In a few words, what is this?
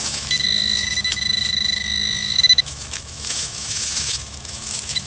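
pinpointer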